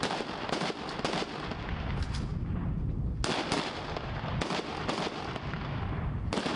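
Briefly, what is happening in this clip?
Gunfire.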